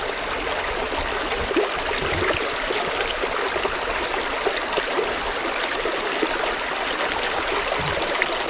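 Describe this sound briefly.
A small stream running steadily, a continuous rush of water over a shallow bed.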